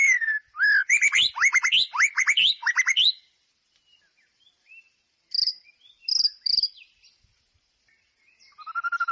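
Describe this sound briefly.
White-rumped shama singing.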